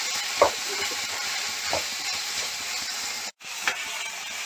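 A vegetable sabzi sizzling in a kadai as it is stirred with a wooden spatula, with a steady hiss and a few light knocks of the spatula against the pan. The sound drops out for a moment about three seconds in.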